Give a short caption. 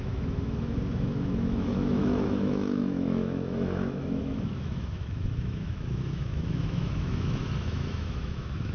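Motorcycle riding in city traffic: a steady low engine and road rumble.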